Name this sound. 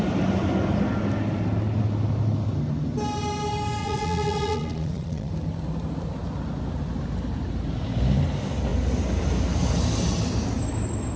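truck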